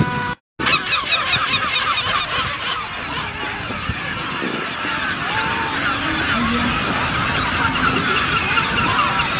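Dense chorus of many seabirds calling at once in a breeding colony, many overlapping high calls with occasional gliding notes standing out. It breaks off briefly at an edit just under a second in.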